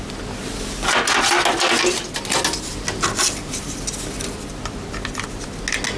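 Hands picking up and handling an IDE ribbon cable connector and a metal-bracketed SD-to-IDE adapter: a quick flurry of plastic-and-metal clicks and clatter about a second in, a few more clicks over the next two seconds, and a brief double click near the end.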